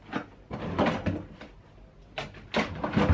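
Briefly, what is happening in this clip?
Cardboard hair-straightener box being handled, giving a series of short scraping and knocking noises with brief gaps between them.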